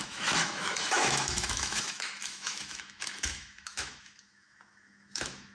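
Cardboard box flaps being folded open and foil-wrapped trading card packs pulled out and handled: a run of crinkles, rustles and clicks, loudest about a second in. It goes nearly quiet briefly, then a few light taps come near the end.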